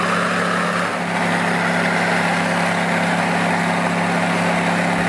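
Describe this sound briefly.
A pickup's V8 pulling a trailer drones steadily inside the cab.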